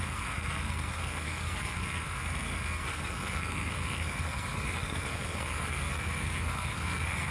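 Can-Am Maverick side-by-side's Rotax V-twin idling steadily: a low, even hum.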